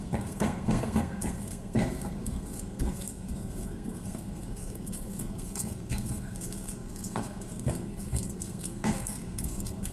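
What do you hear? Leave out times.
Plastic potato masher pressing and knocking against a nonstick frying pan as canned red kidney beans are mashed.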